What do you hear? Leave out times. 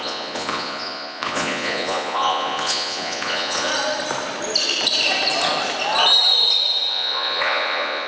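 Basketball game in a gym: a ball bouncing on the hardwood and sneakers squeaking amid players' and spectators' voices.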